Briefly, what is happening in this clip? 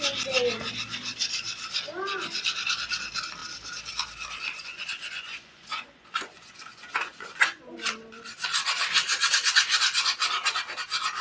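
Rapid rubbing and scraping strokes against a child's bicycle frame as it is worked over before repainting.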